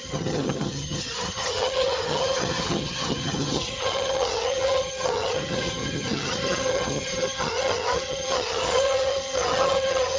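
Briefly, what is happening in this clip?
Battery-powered lawn equipment motor running with a steady whine that wavers slightly in pitch, over a rougher rushing noise.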